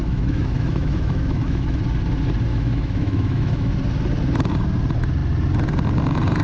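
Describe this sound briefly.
Motorcycle riding at road speed: engine running steadily under heavy wind rush on the microphone.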